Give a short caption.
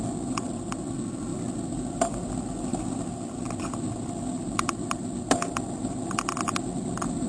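Steady rumbling noise of riding a bicycle through streets, mostly wind on the microphone and rolling noise.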